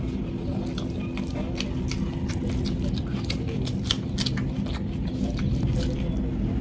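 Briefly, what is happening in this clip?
Eating sounds: fingers squishing and mixing rice with egg korma gravy on a plate, with wet chewing and many short mouth clicks. A steady low hum runs underneath.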